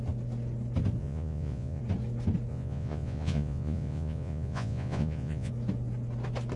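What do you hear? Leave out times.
Plastic and glass drink bottles being set down and slid onto a refrigerator's glass shelves.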